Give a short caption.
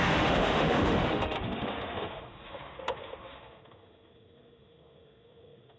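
On-board sound of a Traxxas T-Maxx 2.5 nitro RC truck as it comes off a high-speed pass.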